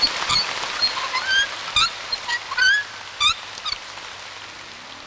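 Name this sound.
door knock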